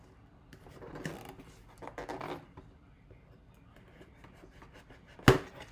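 A knife blade slitting packing tape on a cardboard box, two scraping strokes, then two sharp knocks near the end as the box is turned over and set down on the table.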